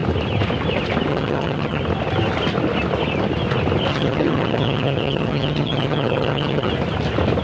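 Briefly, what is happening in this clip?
Hundreds of young ducks peeping and calling together in a dense, continuous high chorus.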